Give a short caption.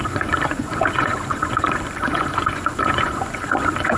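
Water splashing and lapping against the hull of a small paddled boat: a constant patter of small splashes.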